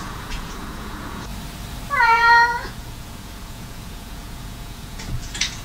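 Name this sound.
cat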